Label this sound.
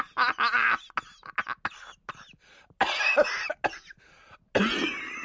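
human voice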